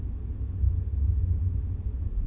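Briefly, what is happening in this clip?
A steady low rumble of background noise, with no speech and no distinct events.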